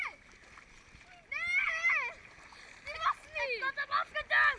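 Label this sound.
children shouting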